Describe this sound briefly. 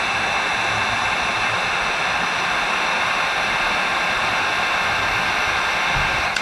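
Electric heat gun running steadily, its fan blowing hot air onto a coated panel: an even rush of air with a faint whine.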